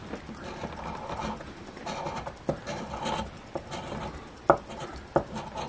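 A coin scraping the coating off a cardboard lottery scratch-off ticket on a wooden tabletop: a quiet run of short rasping strokes, with a few sharper ticks in the second half.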